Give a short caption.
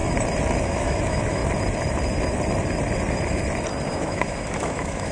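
Tomos Automatic moped's 49 cc two-stroke single-cylinder engine accelerating.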